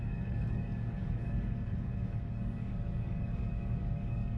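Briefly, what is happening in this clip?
Fokker 100 cabin noise during the climb just after take-off: a steady, loud rumble from the rear-mounted Rolls-Royce Tay turbofans, with steady engine whine tones on top.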